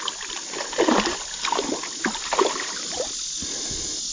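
A small hooked fish splashing at the water's surface as it fights on the line, a quick run of short splashes about every half second for a couple of seconds. A steady high insect drone sounds behind it.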